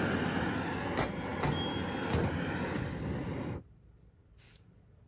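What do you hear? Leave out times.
Oxy-fuel cutting torch hissing steadily as it cuts a circular hole through a steel bracket plate.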